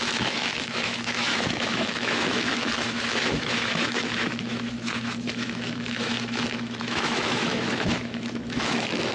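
Padded protective packaging bag crinkling and rustling with scattered crackles as it is worked off a hard saddlebag.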